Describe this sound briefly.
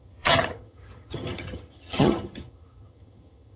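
A few sharp clicks and short scraping, knocking noises of small things being handled.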